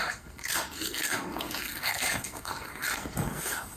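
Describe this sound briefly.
A child biting and chewing blue Takis rolled tortilla chips: a faint string of short, crisp crunches at irregular intervals.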